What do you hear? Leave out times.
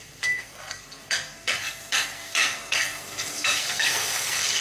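Minced garlic sizzling in hot cooking oil in a metal wok, stirred with a metal spatula that scrapes and taps the pan in quick strokes.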